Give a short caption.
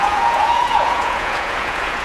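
Concert-hall audience applauding steadily.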